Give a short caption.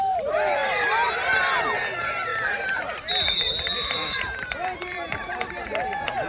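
Spectators and players shouting and cheering over one another during a youth flag football play.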